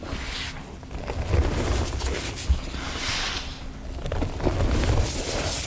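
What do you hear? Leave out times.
Hands crushing reformed gym chalk mixed with cornstarch.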